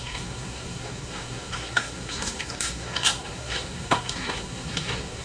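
A person chewing a mouthful of food with the mouth closed: faint, scattered wet mouth clicks at an uneven pace.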